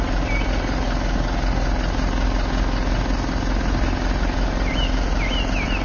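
Truck engine running steadily, driving the hydraulics of a truck-mounted aerial work platform as its boom and basket move. A few faint, short high squeaks come near the end.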